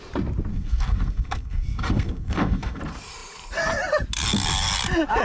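Low rumble of a bangka outrigger boat under way, with scattered knocks and clicks as a big-game jigging reel is cranked against a large fish; a short burst of hiss about four seconds in.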